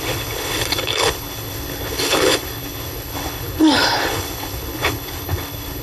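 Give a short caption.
Paper napkin rustling and crinkling in a few short bursts as hands are wiped.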